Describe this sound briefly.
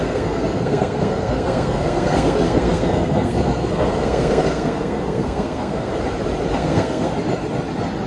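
New York City subway train running through the station, its steel wheels clattering over the rail joints.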